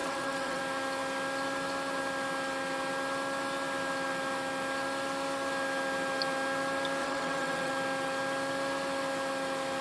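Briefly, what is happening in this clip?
Small egg incubator's fan motor running with a steady hum of several even tones over a faint hiss.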